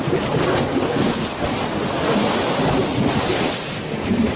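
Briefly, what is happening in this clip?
Sea waves washing against the shore, with wind buffeting the microphone.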